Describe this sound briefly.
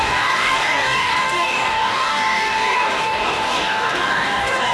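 Spectators in a large hall shouting and cheering over one another, many voices at once.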